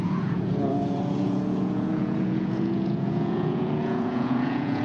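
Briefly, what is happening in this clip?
Historic racing touring cars, big sedans and small cars, passing one after another on a warm-up lap, with several engine notes overlapping and rising and falling in pitch as the cars accelerate and change gear.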